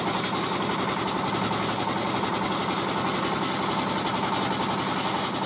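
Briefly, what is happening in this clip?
Puffed-rice stick extruder (bỏng gạo machine) running steadily, its motor driving the machine as a continuous rod of puffed rice is pushed out of the nozzle.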